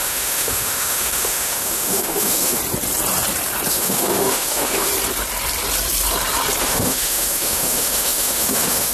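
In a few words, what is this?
running water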